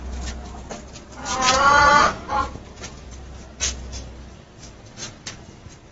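A chicken calling: one drawn-out wavering cluck about a second in and a short one right after it, amid scattered light clicks and taps.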